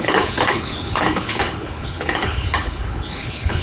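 Metal spoon stirring thick batter in a stainless steel bowl: faint, irregular clinks and scrapes of the spoon against the bowl.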